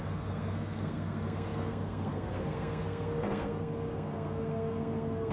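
Amphibious excavator's diesel engine running steadily under work, with a constant whine over the drone as the boom swings and the bucket lowers into the river. A couple of faint clicks come partway through.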